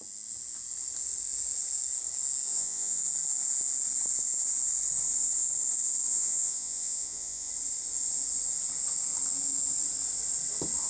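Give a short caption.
Piko BR64 model locomotive's small three-pole electric motor and gear drive running steadily as it reverses.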